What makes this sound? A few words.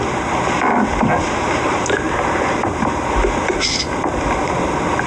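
film hiss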